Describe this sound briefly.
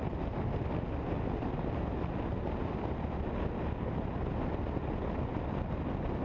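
Classic Mini with a 1380cc A-series engine cruising on the road, its low engine drone mixed with steady wind rush over the outside-mounted microphone and tyre noise.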